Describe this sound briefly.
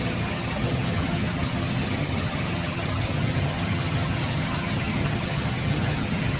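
Heavy tropical rain pouring onto a wooden deck and the canal water, a dense steady hiss with a low, uneven rumble beneath.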